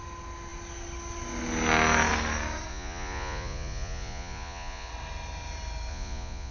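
A buzzing, motor-like hum passes close by about one and a half seconds in. It swells to a peak and drops in pitch as it goes away, over a steady low rumble.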